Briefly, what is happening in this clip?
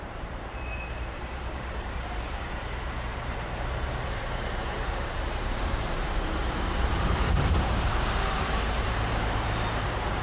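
Street traffic on a riverside road with tram tracks, including a passing tram and a truck.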